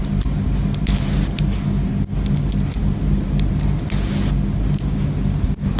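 Tiny plastic miniature pieces clicking and tapping as they are fitted together by hand and set down on a wooden tabletop: a series of sharp, separate clicks, the loudest about three and a half seconds in and again at the very end.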